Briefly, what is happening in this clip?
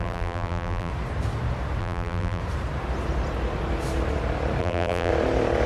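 GE AC44i diesel-electric locomotives running under power as a double-stack container train approaches. A steady low engine rumble.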